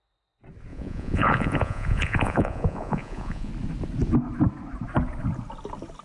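Heavy metal chain dropped into a swimming pool, recorded underwater through hydrophones: it comes in suddenly about half a second in as a dense run of clanks and rattles over a low, muffled rumble of churning water, eases off, then another loud burst starts near the end.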